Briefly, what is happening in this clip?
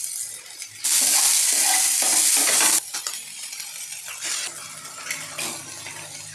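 Chopped onion and egg frying in hot oil in a non-stick frying pan while a spatula stirs.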